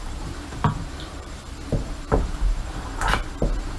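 A spoon stirring thick potato soup in a stainless-steel pot, with a handful of light, irregular taps and scrapes where it touches the pot.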